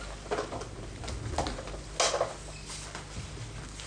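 Typewriter keys struck slowly, one at a time in hunt-and-peck fashion: a few faint clicks and one louder clack a little past two seconds in.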